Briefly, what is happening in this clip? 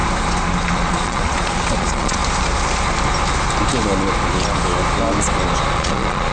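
Crane engine idling steadily in the background.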